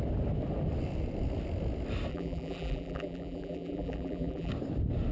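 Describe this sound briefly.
Fat bike riding through snow: the wide tyres rolling over snow make a steady low rumble, with scattered clicks and rattles from the bike.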